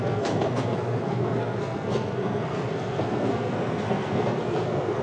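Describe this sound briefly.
Zilker Eagle miniature train running along its track.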